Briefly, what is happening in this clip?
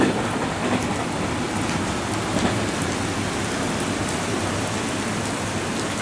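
Heavy rain falling steadily.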